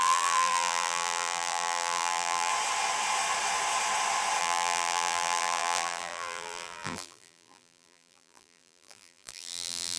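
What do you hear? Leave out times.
Heat gun blowing hot air to shrink heat-shrink tubing over soldered motor-wire joins.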